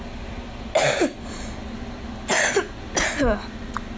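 A person's voice making three short, sudden bursts, about a second in, near two and a half seconds and just after three seconds, each dropping in pitch.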